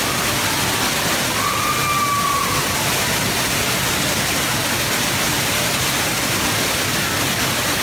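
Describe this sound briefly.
Steady, even rushing hiss of water running in a greenhouse water feature.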